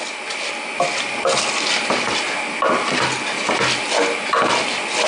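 Wooden spoon stirring washed basmati rice and peas in hot oil in an aluminium pan: irregular light scrapes and knocks of the spoon against the pan, over a faint steady sizzle.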